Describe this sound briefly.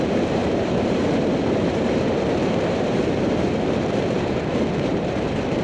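Wind rushing over the microphone of a helmet-mounted camera on a bicycle at about 39 mph, a loud steady rush that dips briefly a few times.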